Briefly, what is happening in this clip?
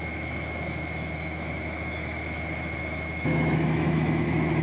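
Steady drone of the engines of a truck-mounted borewell drilling rig running, with a thin high whine over a low hum.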